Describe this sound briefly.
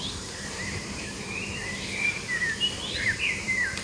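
Small songbird chirping faintly.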